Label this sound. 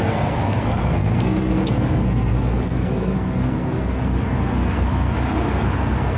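vehicle engine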